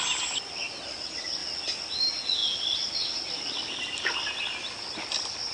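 Woodland ambience: a steady high-pitched insect drone with birds calling over it, one a whistled note that drops in pitch about one and a half seconds in.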